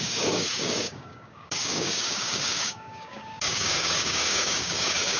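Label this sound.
spray gun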